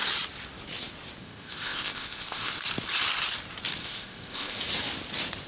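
Dry branches with dead leaves still on them rustling and crackling as they are handled and laid down, with a sharp crack about three seconds in.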